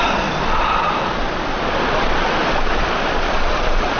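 Gulf surf washing and breaking in waves that swell and ease, with a steady low wind rumble on the microphone.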